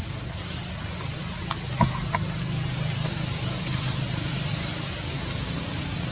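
Forest ambience: a steady low rumble under a constant high-pitched insect drone, with a few faint short clicks about one and a half seconds in.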